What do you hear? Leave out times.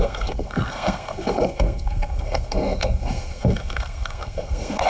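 Low wind rumble and rustling on the microphone in a small fishing boat.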